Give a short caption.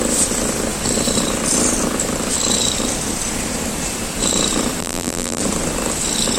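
Young tabby cat purring quietly and steadily while lying at rest.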